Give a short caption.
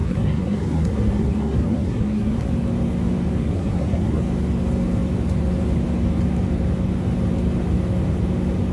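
Airbus A319 jet engines heard inside the cabin in flight: a steady, loud drone made of a low rumble and a constant hum.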